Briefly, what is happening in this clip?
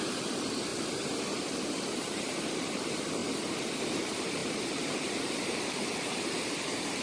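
Waterfall pouring onto a beach: a steady rush of falling and splashing water.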